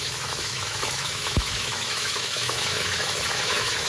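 Cumin and fenugreek seeds sizzling steadily in hot mustard oil, stirred with a wooden spoon. A single sharp knock about one and a half seconds in.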